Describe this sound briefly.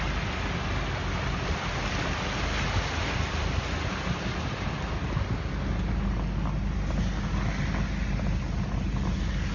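Car driving through shallow muddy floodwater, heard from inside: a steady swish of tyres in water over a low road rumble.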